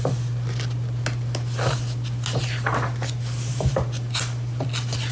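Pages of a paperback book being turned and smoothed down by hand: faint, scattered paper rustles and soft taps, one a little louder about four seconds in, over a steady low hum.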